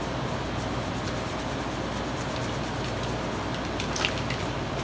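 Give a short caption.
A paintbrush working wet plaster of Paris onto a cloth-covered sculpture, with soft dabbing sounds and a few light clicks.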